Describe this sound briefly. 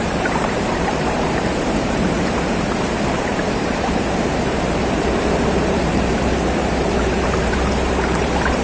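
Shallow river water running over a stony riffle: a steady, even rush of flowing water.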